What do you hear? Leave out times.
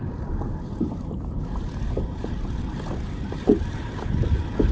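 Water sloshing and gurgling against a fishing kayak's hull in a choppy sea, with small scattered plops and wind on the microphone.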